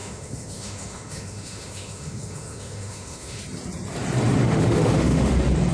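Harbour water lapping against a concrete quay wall, a steady wash that swells into a louder slosh about four seconds in.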